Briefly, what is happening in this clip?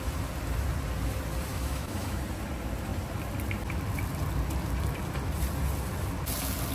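Meat and onions sizzling as they fry in a metal pot, stirred with a metal ladle that scrapes and knocks against the pan.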